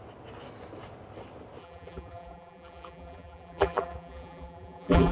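Light handling noise and two sharp clicks as a side mirror is fitted back onto a Tesla Cybertruck's front door. Near the end comes a loud single thud that dies away quickly, the door being shut.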